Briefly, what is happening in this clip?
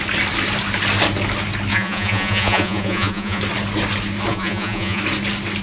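Clothes being washed by hand in a plastic basin of soapy water: continuous sloshing and splashing as the garments are rubbed and squeezed, with frequent sharp splashes. A steady low hum runs underneath.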